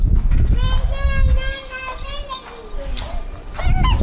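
High-pitched voices calling out in long, drawn-out cries, with a low rumble on the microphone during the first second or so and again near the end.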